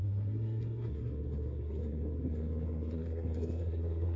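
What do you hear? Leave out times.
Exhaust of a 2000 Dodge Ram pickup, heard right at the tailpipe, running steadily while the truck drives along.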